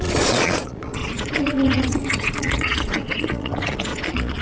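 A person slurping up a mouthful of jjajangmyeon noodles, one loud wet slurp about half a second in. Wet chewing follows, with many small clicks and smacks.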